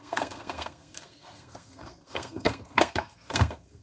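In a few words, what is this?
printer casing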